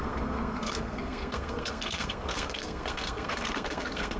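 Plastic sausage packaging crinkling and crackling in the hands as a smoked pork sausage is taken out of its pack, a dense run of small irregular crackles over a low steady hum.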